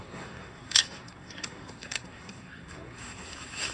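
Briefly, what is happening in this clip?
Sparse light clicks and taps over a quiet background.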